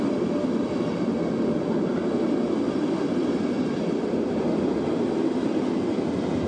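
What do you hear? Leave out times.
ÖBB class 1116 Taurus electric locomotive accelerating away, its traction converter singing.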